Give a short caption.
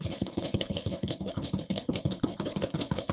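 Wooden spoon stirring a thick white mixture in a stainless steel pot.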